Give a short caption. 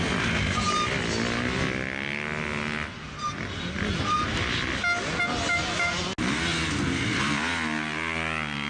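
Off-road enduro motorcycle engines revving hard, their pitch climbing and falling with the throttle as the bikes work through dirt and sand.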